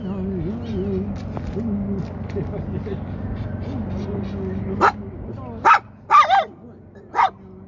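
A man's low, drawn-out chanting voice, then a dog barking several times in short, sharp barks over the last three seconds.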